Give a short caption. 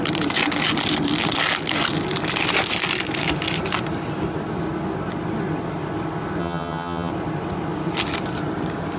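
Trading cards and foil pack wrappers being handled.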